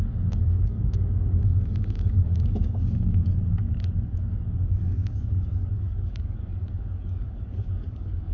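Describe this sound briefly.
Road and engine noise inside a car's cabin.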